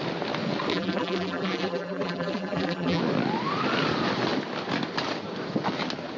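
Handling noise from the vinyl of an inflatable obstacle course rubbing, rustling and crackling against the camera, with many sharp clicks and a short rising squeal about three and a half seconds in.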